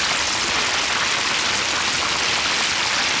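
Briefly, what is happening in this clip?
Deep-frying oil sizzling steadily and vigorously around battered baby crabs in a large wok.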